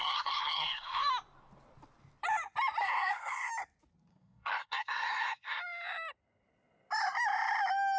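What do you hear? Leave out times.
Roosters of several heritage chicken breeds crowing, about eleven crows one after another with short gaps between them, the pitch and length differing from crow to crow.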